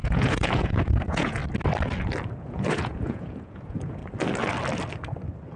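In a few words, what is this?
ocean surf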